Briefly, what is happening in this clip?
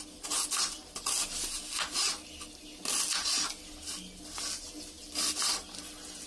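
Kitchen knife chopping a large red onion on a cutting board.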